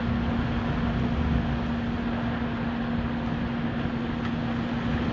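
Severe-storm winds gusting through trees, with heavy rain, giving a steady rushing noise and deep rumble. A steady low hum runs underneath.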